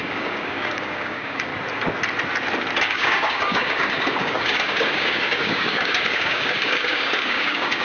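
Excavator running as it empties a bucket of rock into a dump truck's bed. From about one and a half to two and a half seconds in, the stones clatter and knock into the bed for several seconds.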